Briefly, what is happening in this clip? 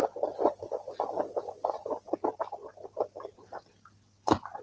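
Close-up wet eating sounds: a bare hand squishing and mixing cooked rice into kidney-bean curry on a plate, with mouth sounds of chewing, a stream of short sticky crackles and clicks.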